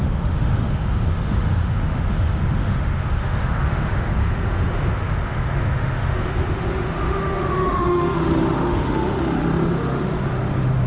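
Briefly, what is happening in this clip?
Steady road and traffic noise of a car driving along a multi-lane expressway, with other vehicles passing.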